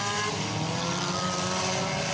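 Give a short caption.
Several race car engines running together on a figure-8 track, their notes repeatedly climbing as the cars accelerate and dropping as they lift off.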